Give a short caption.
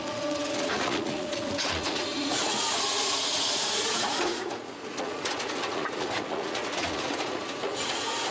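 Palax KS35 firewood processor running. Its 15-inch hydraulic chainsaw cuts through logs in spells of louder hissing that start and stop several times, over the steady noise of the machine, with a humming tone coming and going.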